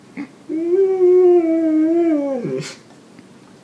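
A German Shorthaired Pointer howling at an alarm clock: a brief whine, then one long howl of about two seconds that wavers slightly and drops in pitch at the end, followed by a short breathy sound.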